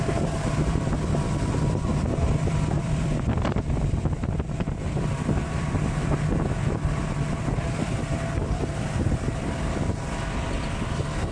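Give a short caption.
Speedboat's outboard motor running at speed: a steady low engine drone, with wind buffeting the microphone and water rushing past the hull.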